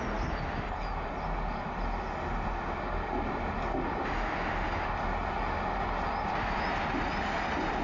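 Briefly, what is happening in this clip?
Class 165 diesel multiple unit running into the platform, its engine and wheel noise growing louder as it draws near.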